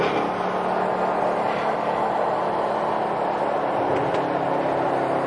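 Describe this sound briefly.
Car engine running steadily under a dense wash of road or traffic noise.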